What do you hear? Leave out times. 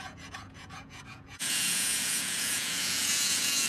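Angle grinder grinding a forged steel sickle blade, loud and steady.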